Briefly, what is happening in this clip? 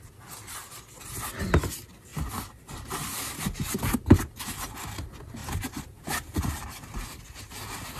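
Hands folding and creasing a sheet of pulp nonwoven fabric (cooking sheet) on a tabletop.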